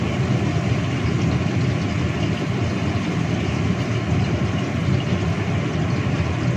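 Gas stove burner running steadily under a covered wok of fish in chili sauce simmering beneath a stainless-steel lid. An even, unbroken low rushing noise.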